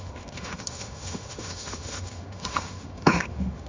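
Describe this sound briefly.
Raw chicken wings being tossed in sauce in a stainless steel bowl, with scattered sharp clinks and knocks against the metal.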